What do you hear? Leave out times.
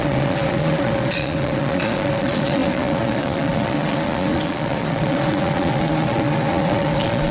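A steady droning hum with several held tones that shift pitch now and then, with forks and spoons clinking lightly on plates from time to time.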